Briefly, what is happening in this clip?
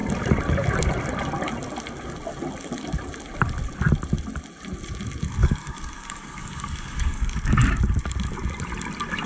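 Underwater audio of a scuba diver breathing through a regulator.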